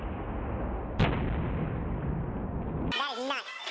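A steady noisy rumble broken by one sharp, loud bang about a second in, then people talking near the end.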